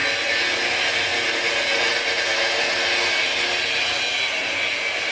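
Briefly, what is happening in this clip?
Electric blower motor of a rice-husk furnace running steadily, a continuous whirring rush of air with a faint steady hum under it.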